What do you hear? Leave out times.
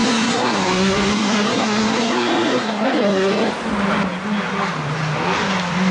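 Mitsubishi Lancer Evolution rally car's turbocharged 4G63T four-cylinder engine running hard on a gravel stage.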